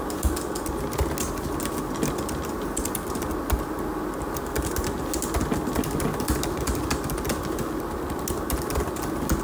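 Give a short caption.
Typing on a computer keyboard: quick, irregular key clicks throughout, over a faint steady background hum.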